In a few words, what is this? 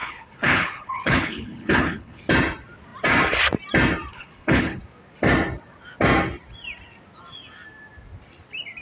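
footsteps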